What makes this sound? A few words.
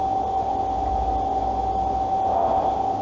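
background noise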